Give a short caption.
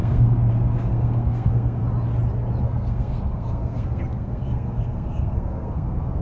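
Steady low rumble of distant road traffic.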